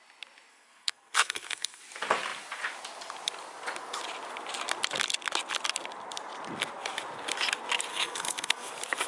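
Crackling, rustling handling noise from a phone camera being carried, with a few sharp clicks about a second in, then footsteps and rubbing as she walks along a paved path.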